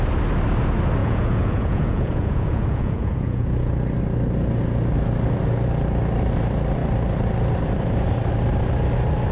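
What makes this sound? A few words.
go-kart engine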